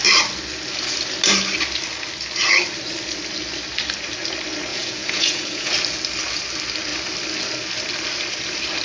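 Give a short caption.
Beef liver and onions frying in oil in a pan over low heat, a steady sizzle with occasional sharp clicks.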